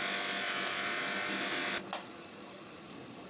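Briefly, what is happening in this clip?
A small brass part pressed against a spinning buffing wheel.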